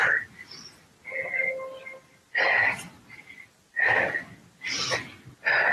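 A woman breathing hard while doing dumbbell lunges: six short, forceful exhales at uneven intervals of about a second.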